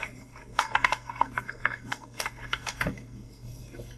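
Computer keyboard being typed on, a quick irregular run of short key clicks as a string of digits is entered, stopping about three seconds in.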